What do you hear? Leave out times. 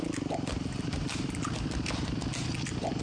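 2008 Yamaha WR450F single-cylinder four-stroke dirt bike engine running at low revs, its pitch rising and falling as the throttle is worked, with a rapid run of sharp clicks throughout.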